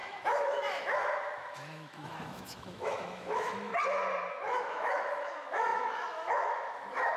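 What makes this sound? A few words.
dog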